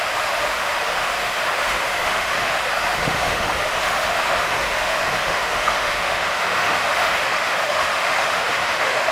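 Water rushing steadily through a concrete spillway and its culverts, a constant even hiss.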